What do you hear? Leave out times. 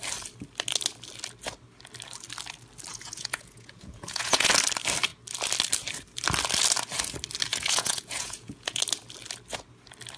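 Bead-filled purple crunchy slime squeezed and pressed by hands.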